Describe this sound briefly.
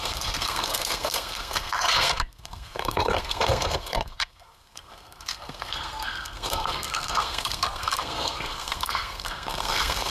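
Dry branches and brush rustling, scraping and snapping against a person pushing through a dense thicket on foot, a continuous run of crackles with a few sudden short gaps.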